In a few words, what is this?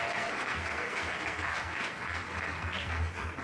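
audience applause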